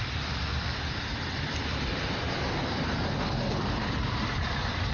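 Steady low rumble of road traffic from a nearby highway.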